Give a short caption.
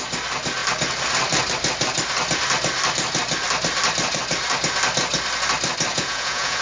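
Homemade camstopper hit-and-miss model engine running with a rapid, even clatter of firing and valve gear.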